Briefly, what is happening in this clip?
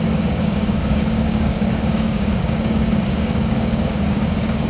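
A vehicle engine idling: a steady, even low hum that does not change.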